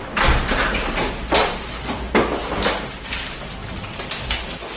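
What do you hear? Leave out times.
Household handling noises in a flat: a run of sharp knocks and thumps.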